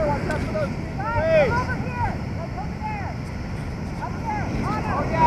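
Ocean surf and wind on the microphone, with indistinct voices calling out over it in short bursts, mostly about half a second in and again near the end.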